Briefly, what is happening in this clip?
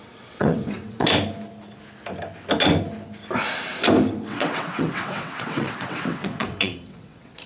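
Scattered metal knocks and clunks as a propeller shaft is offered up and fitted under a Land Rover.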